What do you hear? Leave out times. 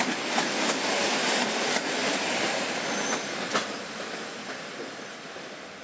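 PKP EN57 electric multiple unit approaching and passing close by, its wheels clattering over the rail joints.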